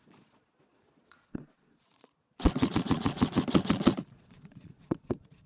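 Airsoft electric gun firing one full-auto burst of about a second and a half, a rapid, evenly spaced rattle of shots that starts abruptly nearly three seconds in. A few single clicks before and after it.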